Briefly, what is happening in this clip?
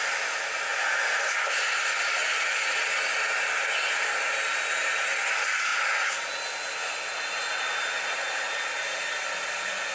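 Vacuum cleaner running on its blow function, forcing air through a hose into an inflatable dinghy's pontoon.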